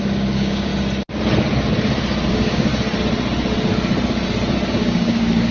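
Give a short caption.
Engine of a motorized outrigger boat (bangka) under way, running with a steady drone, with water rushing and splashing along the hull and bamboo outriggers.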